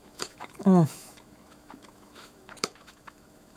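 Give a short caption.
Close-up chewing of pickle-flavoured ramen noodles with shredded carrot.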